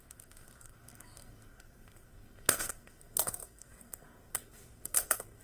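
Plastic shrink wrap on a booster box crackling and crinkling as it is torn and peeled by hand: faint at first, then a handful of short, sharp crackles from about two and a half seconds in.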